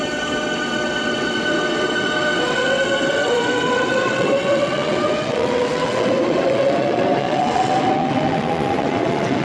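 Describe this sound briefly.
Electric train pulling away, its traction motors whining in a series of rising steps over the rumble of the wheels.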